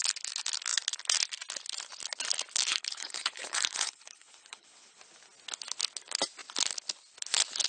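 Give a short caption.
Foil wrapper of a Pokémon trading card booster pack being torn open and crinkled in the hands.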